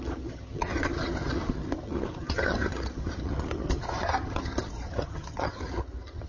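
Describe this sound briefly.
Someone biting and chewing shaved ice dusted with matcha powder: a dense run of sharp, crisp crunches of ice.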